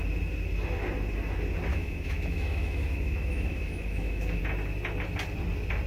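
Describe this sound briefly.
1977 ZREMB passenger elevator car travelling upward in its shaft.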